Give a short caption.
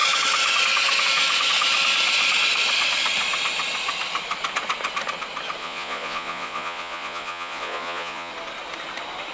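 Miniature 7¼-inch gauge steam locomotive passing close by: rapid exhaust chuffs over a loud hiss of steam.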